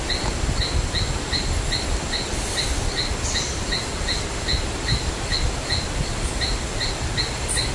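Wetland ambience: an insect chirping evenly, just under three short chirps a second, over a steady outdoor hiss, with a few faint higher chirps near the end.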